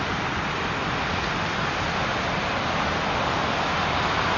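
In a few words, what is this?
freight train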